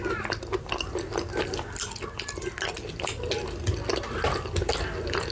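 Close-miked wet eating sounds: chewing with many small, irregular wet clicks, and fingers scooping and mashing through soft boiled cocoyam and oily pepper dip.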